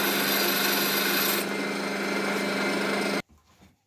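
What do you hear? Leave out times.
A bench grinder running with metal being ground on its stone.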